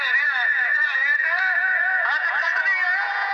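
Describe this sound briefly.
Several voices shouting in long, high-pitched, drawn-out calls that rise and fall in pitch and overlap one another, like excited cheering and whooping at a cricket match.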